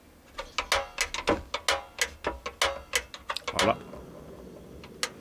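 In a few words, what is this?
gas stove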